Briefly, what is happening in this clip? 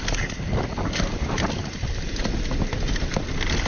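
Wind buffeting the microphone of a camera on a Transition TR500 downhill mountain bike, over a steady roar of tyres on a rough dirt trail, with frequent knocks and rattles from bumps.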